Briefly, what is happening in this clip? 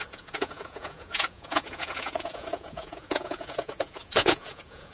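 Irregular clicks, taps and rattles of the Gtech AirRam's plastic housing parts being handled and fitted together by hand, with a few sharper knocks.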